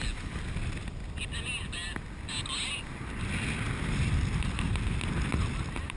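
Wind rushing over the microphone of a harness-mounted camera on a paraglider in banked flight, a steady rumble that swells slightly past halfway. A few sharp clicks come about four and a half, five and a half and six seconds in.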